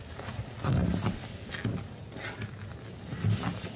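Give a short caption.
Sponges soaked in thick, bubbly paste squeezed and pressed by gloved hands: wet squishing with a bubbly crackle, coming in irregular bursts.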